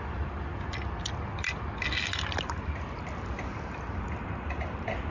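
A small die-cast toy car dropped into pool water: a short sharp plop about a second in, then a few smaller splashy ticks, over a steady low rumble.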